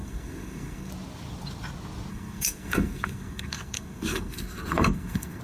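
Light clicks and taps as a nail is fitted into a plastic magnetic nail holder and set on a wooden board, then near the end a claw hammer starts striking the nail, two quick sharp blows.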